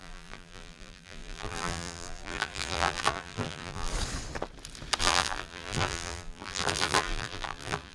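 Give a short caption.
Hands crushing reformed gym chalk mixed with glitter, the chalk crunching and crackling as it crumbles and the powder falls.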